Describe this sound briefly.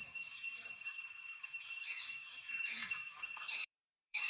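Five short, high-pitched arching animal calls in quick succession.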